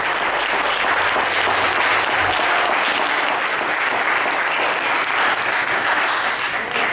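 Church congregation applauding steadily, dying away at the very end.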